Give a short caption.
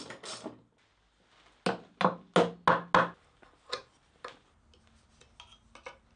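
Steel and brass parts of a hand-built rose engine being handled, slid and fitted together, with scrapes and clinks.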